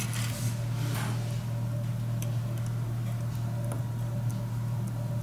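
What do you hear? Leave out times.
Small clicks and taps of tweezers and a pry tool working on a Samsung Galaxy A3's internal parts, over a steady low hum.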